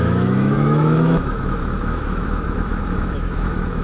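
Kawasaki ZX6R's inline-four engine heard from the rider's seat, rising in pitch under acceleration, then the throttle snaps shut about one and a half seconds in and it drops to a low, steady running as the bike slows.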